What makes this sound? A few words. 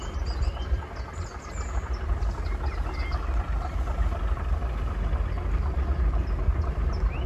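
diesel train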